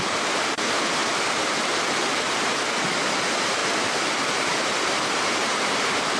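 Shirahige Falls, spring water gushing from cracks in a rock cliff and pouring down behind curtains of ice: a steady, loud rush of falling water.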